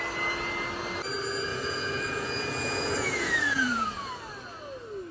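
Electric air pump inflating an inflatable car bed: its motor spins up at once to a steady whine, runs a little faster about a second in, then is switched off about three seconds in and winds down in a long falling whine.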